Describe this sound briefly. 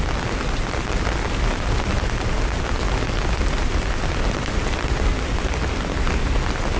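Steady rain falling: a dense, even hiss with many small louder drop ticks scattered through it.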